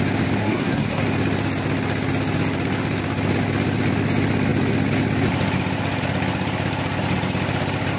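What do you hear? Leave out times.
Large band sawmill running as it cuts through a big log, a loud steady mechanical drone that holds the same pitch throughout.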